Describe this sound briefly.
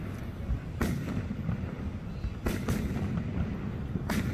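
Aerial fireworks shells bursting.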